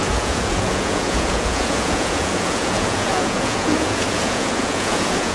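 Steady splashing and rushing of pool water churned by water polo players swimming and fighting for the ball.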